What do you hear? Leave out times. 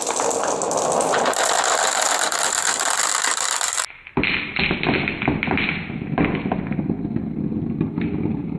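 Rubber bouncy balls and glass marbles rolling down a cardboard tube and chute and clattering into a plastic toy dump truck bed: a rolling rumble full of small clicks and knocks, in several stretches that each start and stop abruptly.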